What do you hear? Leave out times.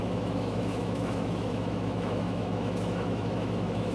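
Steady machine hum, like a ventilation fan or air-handling unit running, unchanging throughout, with a few faint ticks here and there.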